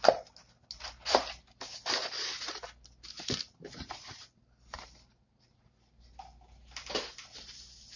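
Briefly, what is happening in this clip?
Hands opening cardboard toy packaging and handling a figure's white packing wrap: scattered short tearing, crinkling and knocking noises.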